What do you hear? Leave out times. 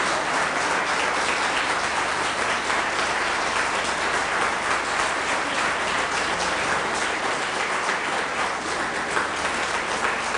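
Audience applauding steadily, many hands clapping throughout.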